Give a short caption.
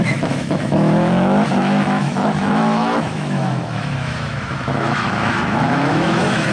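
Subaru rally car's flat-four engine revving hard, its pitch climbing and dropping through gear changes as the car slides on wet tarmac.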